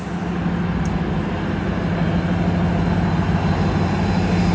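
Steady low engine drone that swells in over the first second and then holds an even pitch.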